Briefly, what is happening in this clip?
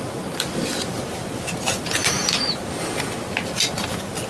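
Irregular sharp plastic clicks and snaps, with soft handling rustles, as the hinged joints and panels of a Hasbro F-14 Tomcat Transformers figure are worked by hand.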